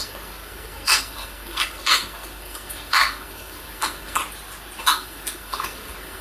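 Hedgehog eating cat food from a dish: faint, irregular crunching clicks, about one to two a second, the loudest about two and a half seconds in.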